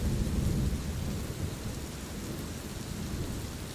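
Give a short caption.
Thunder rolling in several long low rumbles over steady rain.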